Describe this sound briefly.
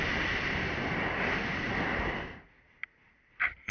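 Hot-air balloon's propane burner firing overhead in three loud blasts.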